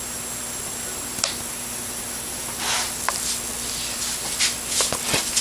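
Dog blowing bubbles in a stainless steel water bowl: soft irregular bubbling and splashing from about three seconds in. A couple of sharp clicks are heard, one about one and a half seconds in and another a little after three seconds.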